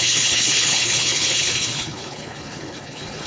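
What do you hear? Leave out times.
Metal lathe running and turning a metal blank for a chainsaw cylinder head: a steady motor hum under the hiss of the tool cutting.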